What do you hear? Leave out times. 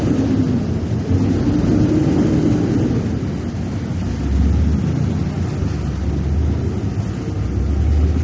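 Street traffic.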